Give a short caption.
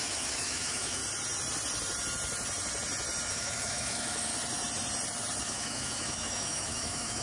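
Solar T62T32 gas turbine of a Dragonfly helicopter running with the rotors turning. It makes a steady high-pitched turbine whine over a broad rushing noise, holding an even level throughout.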